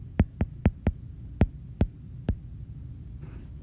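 Stylus tip tapping and clicking on a tablet's glass screen during handwriting: about eight sharp, unevenly spaced clicks in the first two and a half seconds, over a faint low hum.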